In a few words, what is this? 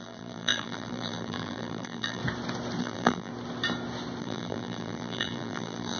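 puppies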